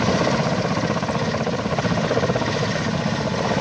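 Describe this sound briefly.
Mil Mi-17 helicopter's twin Klimov TV3-117 turboshaft engines and main rotor running at lift-off power, with a steady high turbine whine over the rotor noise.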